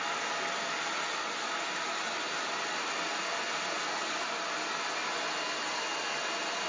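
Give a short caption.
Schellinger pellet mole suction head running in a wood pellet store: a steady, loud rushing hiss of suction air as pellets are drawn into its hose.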